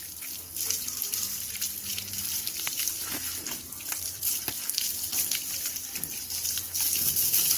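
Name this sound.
garden hose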